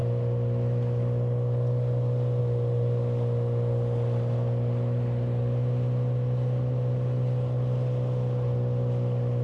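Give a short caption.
Outboard motor driving an inflatable boat at steady speed.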